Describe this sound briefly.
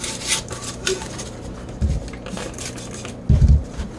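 Wet 400-grit sandpaper rubbing by hand in quick back-and-forth strokes over the clear top coat of a glitter tumbler: a light wet sanding to knock down bumps in the finish.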